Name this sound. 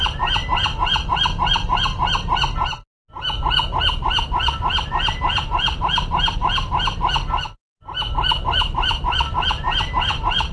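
gull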